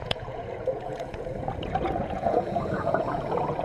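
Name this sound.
regulator bubbles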